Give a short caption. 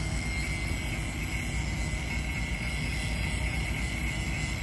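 Crane's diesel engine running with a steady, unbroken drone.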